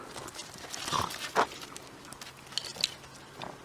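A dog making a few short sounds spread across a few seconds while playing with a toy.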